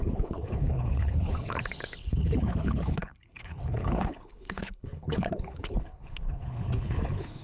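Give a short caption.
Underwater gurgling and bubbling, heard by a camera below the surface, with scrapes and sharp knocks as it moves along a boat hull covered in growth.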